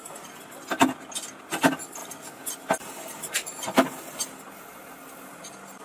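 Heavy metal-on-metal clanks about once a second, five in a row, each with a short ring, over the steady hum of workshop machinery. The clanks stop about four seconds in, leaving only the hum.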